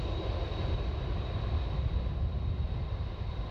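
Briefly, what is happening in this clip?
Boeing 747's four jet engines running as the airliner taxis and turns onto the runway: a steady rumble with a high, steady whine above it.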